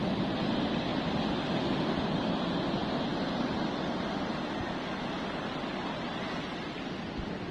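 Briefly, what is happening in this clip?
Ocean surf breaking and washing up the beach, a steady rush of water.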